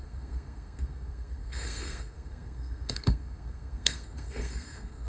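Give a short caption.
A few faint clicks and taps from a diamond-painting drill pen picking up resin drills from a plastic tray and pressing them onto the canvas.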